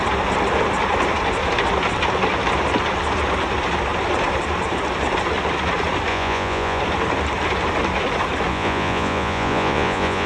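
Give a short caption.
Steady rushing noise with a faint crackle, evenly spread from low to high, that does not change.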